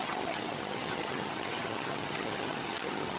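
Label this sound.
water splashing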